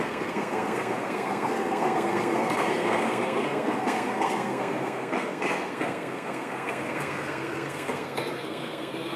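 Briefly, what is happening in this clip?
Two-car Kolkata street tram running past on its rails: a steady rumble of wheels on track with sharp clicks now and then, mixed with a bus passing close and street traffic.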